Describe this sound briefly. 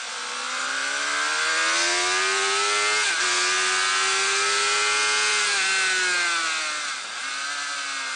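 Suzuki GSX-R 750 K8's inline-four engine at track speed, heard from a camera on the bike, with wind rush throughout.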